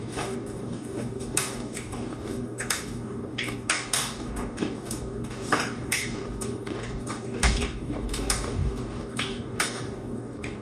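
A utensil clinking against a dish in quick, irregular clicks, a few a second, over a steady low hum.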